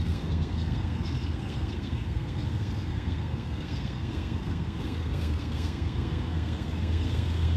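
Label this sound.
diesel locomotive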